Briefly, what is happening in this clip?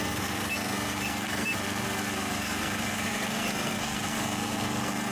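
Engine of road-marking machinery running steadily at an unchanging speed.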